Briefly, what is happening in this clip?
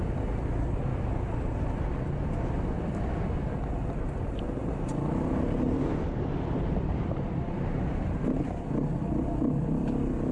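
Beta RS 500 single-cylinder four-stroke dirt bike engine running under way on a trail, its revs rising and falling a few times with the throttle, over a steady low rumble.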